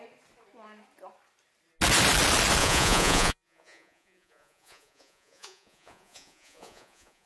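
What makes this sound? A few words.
noise burst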